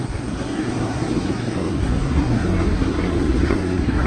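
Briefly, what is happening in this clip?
A steady motor drone with a constant hum over outdoor background noise.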